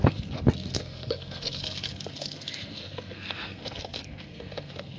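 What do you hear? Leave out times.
Small fish flapping and splashing in shallow water as they are tipped from a cut plastic bottle into a plastic bucket, with irregular sharp taps and patters throughout.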